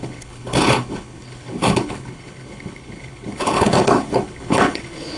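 Scissors cutting through a piece of fabric: about five separate snips, spaced roughly a second apart, with two close together near the end.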